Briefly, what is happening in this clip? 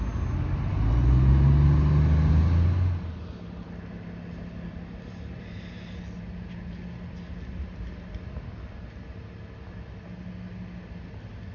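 City transit bus engine running.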